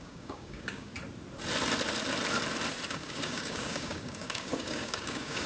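Rustling and crinkling of straw bedding and plastic sacks as the calf struggles and shifts under the cow. It starts suddenly about one and a half seconds in and carries on as a dense crackling rustle.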